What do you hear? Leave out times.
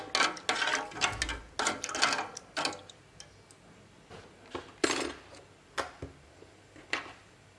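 A spoon scraping around the inside of a hammered aluminium saucepan, stirring agar-agar mixture with sugar and red colouring.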